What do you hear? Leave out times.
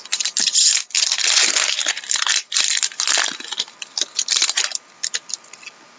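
Hockey trading cards and crinkly clear plastic being handled.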